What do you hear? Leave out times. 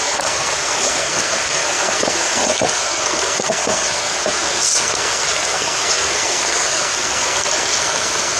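Steady rush of a shallow, rocky river.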